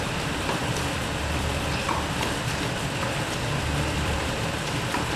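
Tennis rally heard from the stands: faint pops of the ball off the rackets a few times, with a sharper pop near the end, over a steady low rumble.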